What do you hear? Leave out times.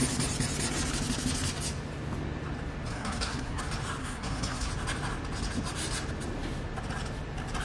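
Felt-tip marker rubbing back and forth on paper while coloring in.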